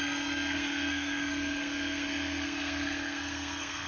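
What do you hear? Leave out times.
Roban scale Bell 429 radio-controlled model helicopter in flight: a steady whine from its rotors and drivetrain, dipping and rising in pitch several times as it manoeuvres.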